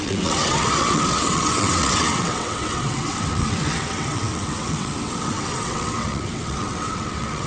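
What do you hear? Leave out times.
Scalextric slot cars running on the track, their small electric motors making a steady high whine.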